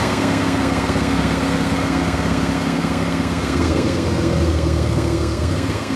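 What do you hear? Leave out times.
Cummins ISX inline-six diesel engine running with its valve cover off.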